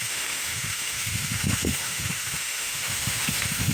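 Water from a hose jet spraying and splashing onto wild boars and wet, muddy ground: a steady hiss with uneven lower splashes.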